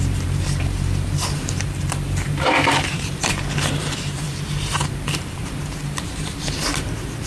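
Fresh banana leaf crinkling and rustling as it is folded by hand, a few short crackles, the loudest cluster about two seconds in, over a faint steady hum.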